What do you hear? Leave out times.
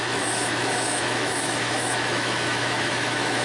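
Small sanding drum spinning in a drill press, grinding against an acrylic workpiece pressed to it by hand, over a vacuum running steadily to pull away the acrylic dust.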